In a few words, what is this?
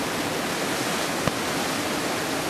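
ocean surf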